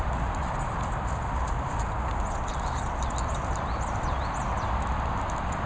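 Steady outdoor noise with a heavy low rumble, typical of wind buffeting the camera microphone, with a few faint high chirps in the middle.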